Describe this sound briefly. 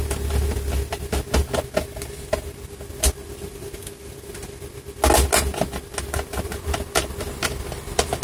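Scattered light clicks and taps of a screwdriver and small screws against a laptop's base panel as the screws are driven back in, with a few sharper knocks. A faint steady hum underneath.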